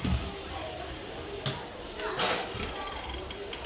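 Off-ice skates working on a hard floor: low thumps as the skates strike the floor, a sharp knock about two and a half seconds in, then a quick rattle of clicks for about a second.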